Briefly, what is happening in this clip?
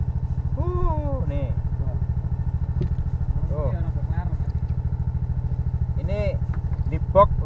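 Small generator engine on a fishing boat running steadily, a constant low hum.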